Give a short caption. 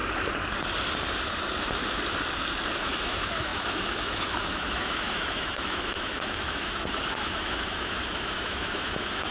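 Steady rush of flowing water from a small park stream or water channel, with sharp clicks now and then.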